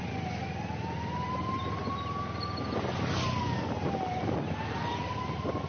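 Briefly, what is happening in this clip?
A siren wailing.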